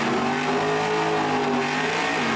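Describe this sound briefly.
Drag-racing Ford Mustang doing a burnout: the engine is revved hard with the rear tyres spinning.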